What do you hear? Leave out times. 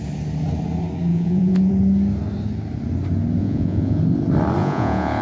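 Harley-Davidson V-twin motorcycle engine revved hard in repeated surges, pitch sweeping up and down as the bike accelerates and backs off during wheelies.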